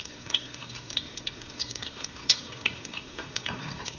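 Whole garlic cloves sizzling in hot oil in a sauté pan, searing, with irregular small crackles and pops. Near the end there is a louder clack as metal tongs touch the pan to turn the cloves.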